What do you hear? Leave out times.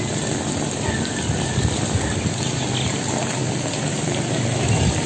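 Outdoor evening ambience.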